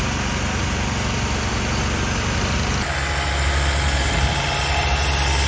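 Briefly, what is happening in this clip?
Garden tractor engine running steadily.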